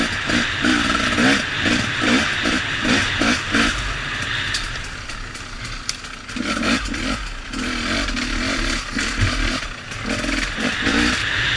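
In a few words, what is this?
motorcycle engine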